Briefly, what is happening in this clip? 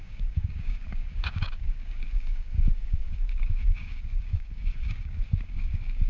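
2017 Yeti SB5 full-suspension mountain bike rolling along a dirt trail: a constant low rumble of tyres on dirt and rushing air, with a steady hiss and a few sharp clicks and rattles from the bike scattered through.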